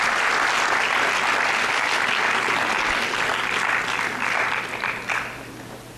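Audience applauding, a dense patter of many hands clapping that fades out about five or five and a half seconds in.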